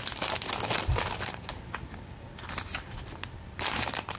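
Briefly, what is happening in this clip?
Clear plastic bag crinkling as it is handled in the hands.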